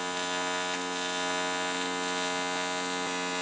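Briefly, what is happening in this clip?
AC TIG welding arc on aluminium during a manual fillet weld: a steady buzzing hum at one unchanging pitch.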